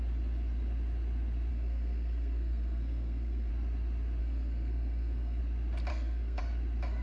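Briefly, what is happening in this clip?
A steady low hum with an even hiss of noise above it, unchanging throughout.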